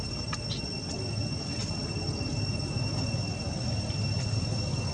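Insects droning: a steady, high, unbroken buzz over a low background rumble, with a few faint clicks in the first two seconds.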